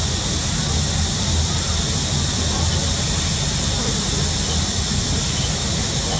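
Steady, high-pitched insect drone of the surrounding forest, with a low rumbling noise underneath.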